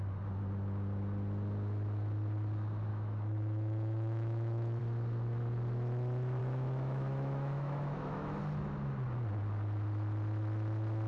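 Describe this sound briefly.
Mitsubishi Lancer Evolution VIII's turbocharged 2.0-litre four-cylinder engine heard from inside the cabin on track. Its pitch rises and falls through gear changes and braking.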